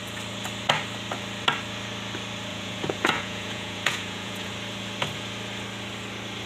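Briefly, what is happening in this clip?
Hands handling a cardboard phone box, giving irregular taps and knocks, some in quick clusters, over a steady low hum.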